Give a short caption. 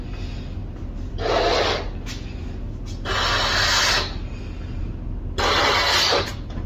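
Latex balloon being blown up by mouth.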